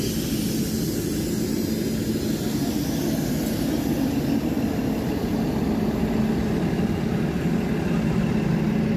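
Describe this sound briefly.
Diesel railcar's engines running steadily as it stands at a station platform.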